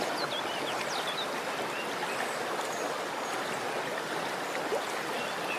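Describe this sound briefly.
Steady rush of running water, like a stream.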